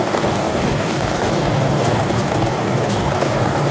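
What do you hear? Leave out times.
A train rolling along the track, its wheels ticking over the rail joints.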